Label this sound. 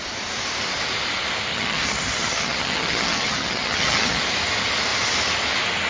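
rain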